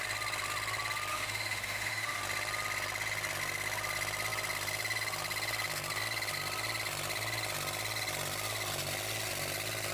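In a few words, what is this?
tractor engine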